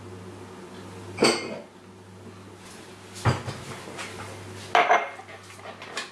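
A drinking glass and a glass blender jug knocking and clinking on a granite worktop as the glass is set down and the jug is lifted off the blender base: three sharp knocks about two seconds apart, then a few lighter clinks.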